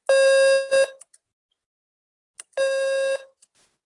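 Computer beeps from a DOS program running in DOSBox: a loud, steady half-second beep and a short one just after it, then a quieter beep about three seconds in. They sound as the program pops up its prompts.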